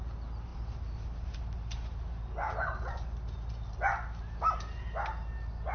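A dog barking in a run of short barks, about two a second, starting about two seconds in, over a steady low hum.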